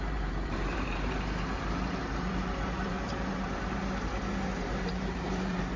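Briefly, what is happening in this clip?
Heavy diesel engines of earthmoving machinery (a bulldozer and dump trucks) running with a low rumble.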